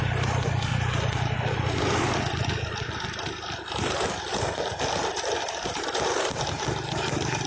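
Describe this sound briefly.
Motorcycle engine running while riding.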